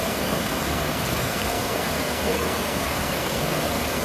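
Steady rush of water, with people's voices mixed in.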